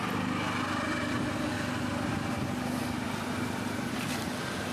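Steady outdoor background with a low, even motor hum and a couple of faint clicks.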